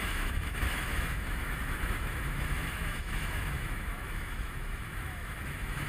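Wind buffeting the microphone over a steady rush of water along the hull of a Farr 30 racing yacht under sail.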